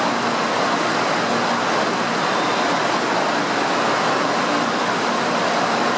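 Steady noise on a Shinkansen platform, with a train standing at it: the stationary train's equipment running, mixed with the hubbub of passengers under the platform roof. A faint low hum comes and goes.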